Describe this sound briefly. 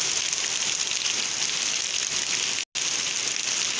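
Heavy rain pouring down in a steady, even hiss.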